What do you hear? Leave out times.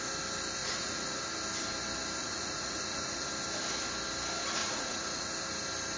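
Industrial thermoforming machine running, its loop of metal mold plates cycling along the conveyor.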